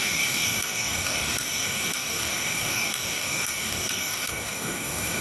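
A portable single-burner gas camping stove hisses steadily, with a high whistling tone, as gas flows through the burner. The piezo igniter snaps seven times, about once every half second, as it is pressed to light the gas.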